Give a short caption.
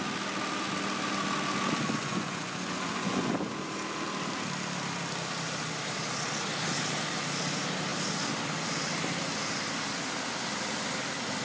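Motorbike engine running steadily under load climbing a mountain road, with wind and road noise.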